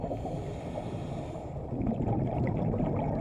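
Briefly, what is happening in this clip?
Scuba diver breathing through a regulator underwater.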